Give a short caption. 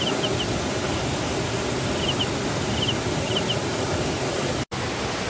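Waterfall's steady rush of falling water.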